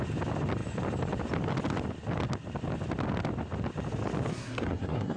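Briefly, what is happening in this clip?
Wind rushing over the microphone and road noise from a moving vehicle, heard at its window.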